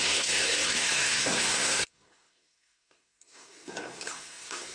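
Chopped onions dropped into hot oil in a kadhai, sizzling loudly at first. The sound cuts out completely for about a second and a half, then returns as a quieter sizzle with a spatula scraping and stirring the onions in the pan.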